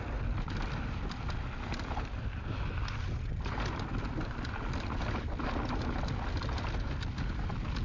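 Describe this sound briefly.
Wind buffeting an action camera's microphone over the clatter and knocks of an electric mountain bike (a 2020 Specialized Turbo Levo) rolling fast over a rocky dirt trail.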